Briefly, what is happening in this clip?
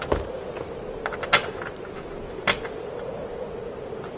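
Pop-up roof of a truck-bed camper being raised, with a few sharp clicks and creaks from its hinges and latches.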